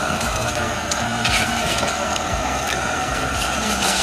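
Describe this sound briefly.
Large aluminium pot of water at a rolling boil, a steady bubbling rush, as squares of xəngəl dough are stirred in with a long spoon.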